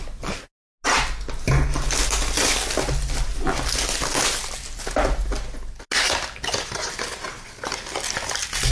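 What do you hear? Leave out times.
Cellophane wrap and cardboard of a trading-card box crinkling and tearing as it is opened, with cards being handled and stacked in irregular rustles and clicks.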